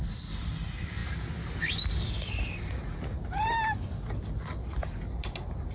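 A cat gives one short, arched meow a little under three and a half seconds in. About one and a half seconds in there is a thump, the loudest sound, with a brief high squeak around it.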